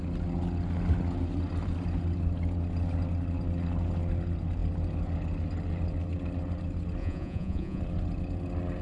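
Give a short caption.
Outboard motor of an inflatable boat running at a steady cruising speed, a constant low drone.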